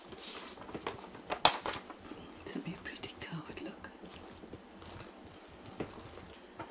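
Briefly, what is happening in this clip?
Crinkling and rustling of a plastic-wrapped calendar and a paper card being handled.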